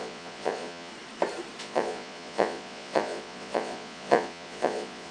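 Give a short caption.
A kitchen knife chopping vegetables on a cutting board.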